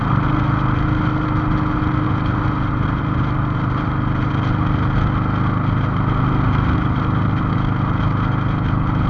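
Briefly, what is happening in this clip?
Cruiser motorcycle engine running steadily while the bike is ridden at an even speed, a constant low drone with road and wind hiss over it.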